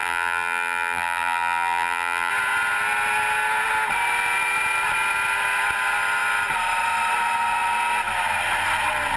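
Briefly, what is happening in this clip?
Onboard sound of a Global GT Light racing car's engine under hard acceleration, its pitch climbing and dropping back at each upshift, over a steady rush of wind and road noise.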